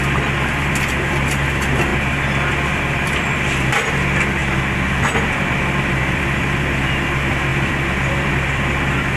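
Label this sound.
excavator engine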